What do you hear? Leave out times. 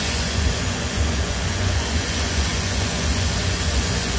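Hwacheon G1 graphite machining centre running, its high-speed direct-drive spindle turning a small end mill through a graphite workpiece. It makes a steady, even noise over a strong low rumble, unchanging throughout.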